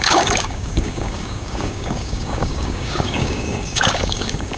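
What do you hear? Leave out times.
Water sloshing and lapping around a person wading waist-deep.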